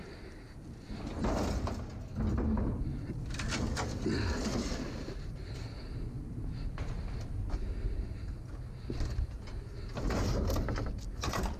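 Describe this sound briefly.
A full-size refrigerator being lifted and shoved up by hand onto a load: heavy scraping and clunks of its cabinet.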